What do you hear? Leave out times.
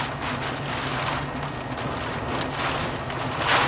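Thunderstorm rain and gusting wind.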